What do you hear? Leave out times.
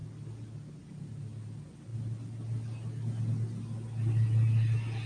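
A person's slow, audible breaths during a held seated yoga twist.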